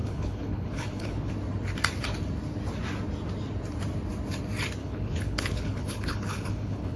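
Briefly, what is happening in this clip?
Boning knife slicing through a beef hindquarter as the meat is pulled away from the bone: soft, scattered cutting sounds.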